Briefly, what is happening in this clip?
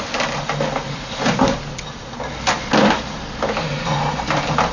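Ninebot One S2 electric unicycle's hub motor humming in short spells as the wheel rocks back and forth.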